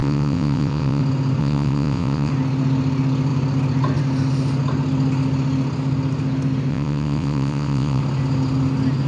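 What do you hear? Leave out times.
Idling engine, a steady low hum that holds one even pitch.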